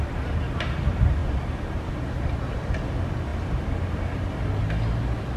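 Steady low outdoor rumble with no speech, broken by a few faint clicks about a half, two and a half and four and a half seconds in.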